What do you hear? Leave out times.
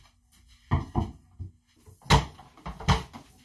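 A series of knocks and thumps of wood and tools being handled on a plywood workbench.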